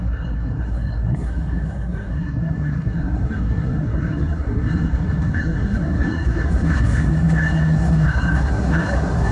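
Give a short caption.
Approaching Canadian National freight train's diesel locomotives.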